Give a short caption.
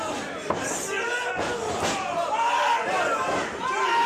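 Ringside crowd at a wrestling match shouting and yelling, many voices overlapping.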